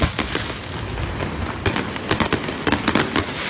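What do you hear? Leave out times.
Aerial fireworks shells bursting in rapid succession.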